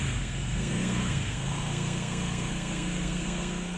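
A low, steady motor hum.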